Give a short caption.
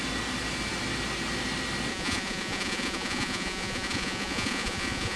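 Hwacheon CUTEX 240 SMC CNC lathe powered up and idling: a steady machine hum with a few constant whining tones, unchanging throughout.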